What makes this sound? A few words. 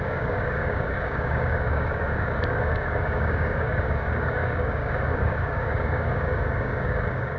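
ATV engine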